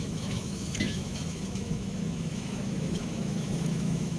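Steady low hum with a faint hiss of roadside background noise, with a light click at the start and another about a second in.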